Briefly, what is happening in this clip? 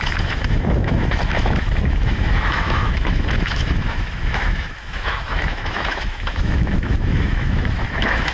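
Mountain bike rattling and clattering down a rough dirt and stone singletrack, with many short knocks from the bike over the ground. Heavy wind rumble sits on the action-camera microphone.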